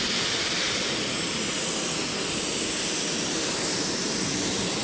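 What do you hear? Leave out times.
Siphon-feed airbrush hissing steadily as it sprays black paint through a logo stencil.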